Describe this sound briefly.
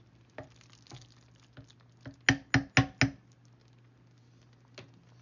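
Wooden spoon stirring a thick chicken, broccoli and rice casserole in a ceramic slow-cooker crock, with soft scraping clicks.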